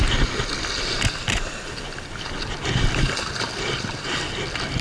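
Shallow surf washing and splashing around feet at the water's edge, with a hard thump at the start, a few knocks in the middle and a sharp click near the end.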